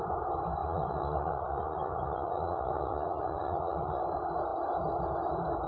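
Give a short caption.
Boeing 737 jet engines running at low power while the airliner taxis onto the runway: a steady, muffled rush.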